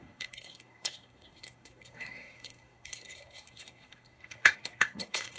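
An AR-15 buffer spring being handled and pushed into the rifle's buffer tube: the steel spring coils rattle and scrape against the metal, with a few sharper metallic clicks about four and a half seconds in.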